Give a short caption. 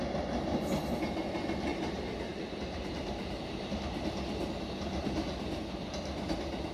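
EF81 electric locomotive towing an E531 series train across a steel girder bridge: a loud rumble of wheels with the clickety-clack of rail joints.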